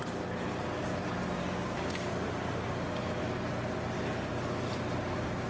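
Steady low machinery drone of a ship underway, with a constant hum, and a couple of faint clicks as the outboard motor is handled.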